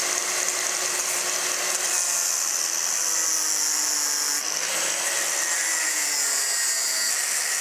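Small cordless angle grinder running under load, its disc cutting and grinding into the corroded aluminium of a car's air-conditioning condenser to free a seized switch. It gives a loud, steady high whine, and the pitch sags a little at times as the disc bites.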